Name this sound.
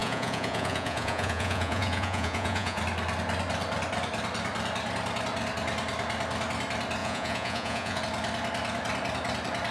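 motorcycle engine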